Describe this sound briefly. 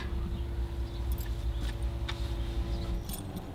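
A steady low mechanical hum.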